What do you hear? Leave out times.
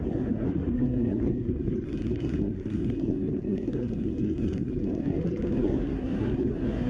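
A 9 hp four-stroke kart engine running hard on the track, its note rising and falling as the kart accelerates along the straights and slows for the corners.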